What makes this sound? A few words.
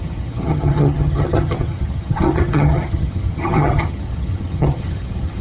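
screwdriver scraping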